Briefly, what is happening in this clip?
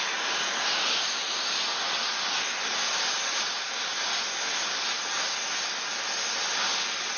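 Gas welding torch flame hissing steadily while bronze filler is melted onto cast iron in a braze-weld repair.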